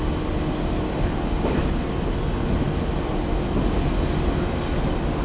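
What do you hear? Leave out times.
Inside the cabin of a JNR-type resistor-controlled electric train, which the uploader believes to be a 413 series, running steadily: an even rumble of wheels on rail under a steady motor hum. A scattering of sharp clicks comes through now and then.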